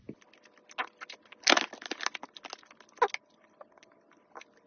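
Plastic snack bag of gummy candy crinkling as it is handled, in irregular bursts of sharp crackles, loudest about two seconds in.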